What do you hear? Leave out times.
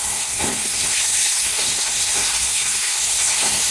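Chana dal and chopped onions frying in hot oil in a metal kadai, sizzling, with a metal spoon clicking and scraping against the pan as it is stirred.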